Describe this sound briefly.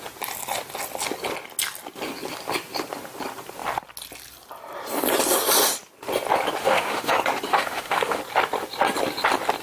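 Close-miked chewing and wet mouth sounds of a person eating budae-jjigae with ramen noodles, a dense run of small smacks and clicks.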